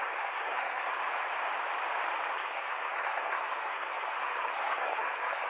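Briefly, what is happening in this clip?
Small cascading woodland stream: water pouring steadily down a rocky gully, an even hiss that holds level throughout.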